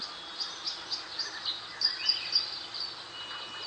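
Small birds chirping: many short, high chirps, several a second, over a faint hiss.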